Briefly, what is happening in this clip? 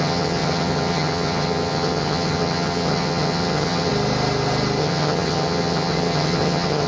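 Prochem Legend SE truckmount carpet cleaning machine running steadily at working heat and pressure: its 22 hp engine driving the Sutorbilt vacuum blower and Cat high-pressure pump, a constant machine drone with a steady whine over an even pulsing throb.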